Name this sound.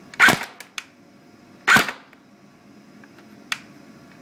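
airsoft gun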